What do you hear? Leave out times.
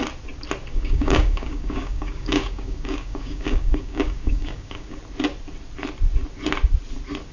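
Crunching and chewing of dry edible clay close to the microphone: many crisp crunches in quick, uneven succession, coming in denser clusters with quieter stretches between.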